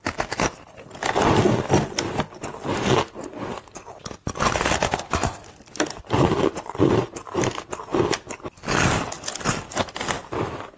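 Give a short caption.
Soft, frosty ice being bitten and chewed: repeated crunching bites and chews in short bursts with brief pauses between them.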